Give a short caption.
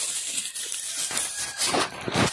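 Dogs scuffling and running through dry leaves and pine straw, a rustling, crunching noise.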